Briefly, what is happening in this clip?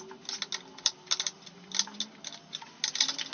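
Ratchet wrench clicking as the lathe's electric-motor mounting bolts are worked to tension the drive belt. A few scattered clicks come first.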